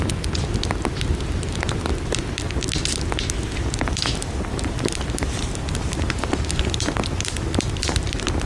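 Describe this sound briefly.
Wood campfire crackling and popping at irregular intervals, some pops sharp and loud, over a low steady rumble of the flames.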